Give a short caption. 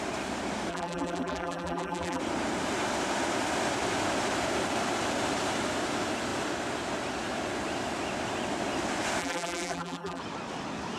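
Pacific Ocean surf breaking on the beach and around offshore rocks: a continuous rush of waves that swells and eases with each set.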